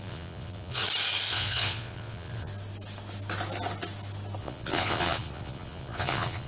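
Wooden spoon scraping and knocking against a bowl while stirring flour into cake batter. The loudest scrape comes about a second in, followed by a few softer ones.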